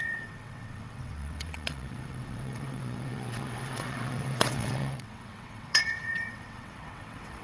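Metal softball bat hitting a softball twice, about six seconds apart, each hit a sharp crack with a short high ringing ping. Between the hits comes a single sharp smack.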